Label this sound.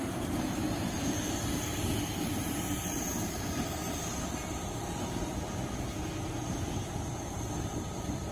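locomotive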